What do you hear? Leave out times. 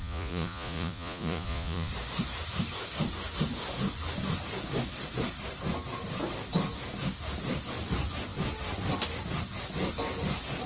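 Chicken nuggets frying in hot oil in a pan, a steady sizzling hiss, with a metal spatula scraping and turning them now and then.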